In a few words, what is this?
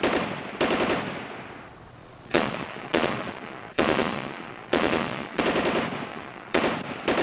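bangs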